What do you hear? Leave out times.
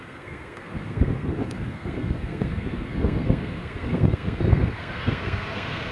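Airbus A321 airliner landing.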